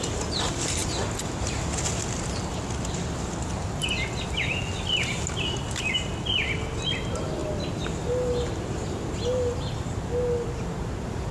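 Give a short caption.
Garden birds singing.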